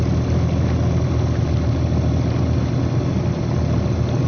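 Outboard motor of a small boat running steadily, a low even drone.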